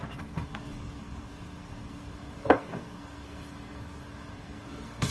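Lenovo Slim 7 Pro X laptop being opened and handled on a desk: a few faint clicks, then a single sharp knock about two and a half seconds in and a softer one near the end.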